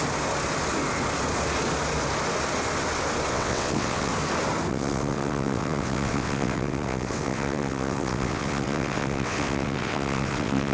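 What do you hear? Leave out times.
Wind buffeting the microphone over rushing sea water and the drone of a sport-fishing boat's engine.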